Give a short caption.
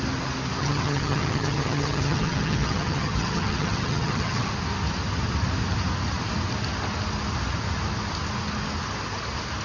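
Thunder rumbling over steady rain.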